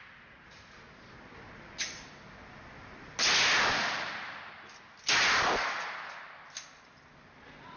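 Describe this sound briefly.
Handgun shots in an indoor range.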